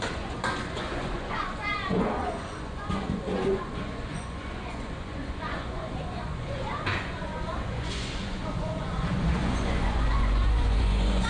蔡家沙茶羊肉, Datong Dist., Taipei City - Outside the restaurant
Outside the restaurant, Traffic sound, Wash the dishes